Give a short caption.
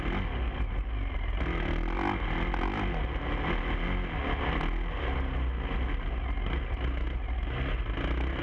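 Dirt bike engine running hard and revving up and down while riding a rough trail, over a heavy low rumble of wind on the microphone.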